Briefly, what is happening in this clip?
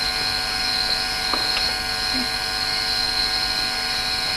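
Crickets chirring steadily, as night ambience, over a constant low electrical hum.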